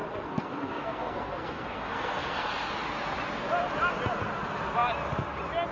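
Open-air football match ambience: scattered shouts from players across the pitch over a steady background rush that swells in the middle. There is a single sharp knock less than half a second in.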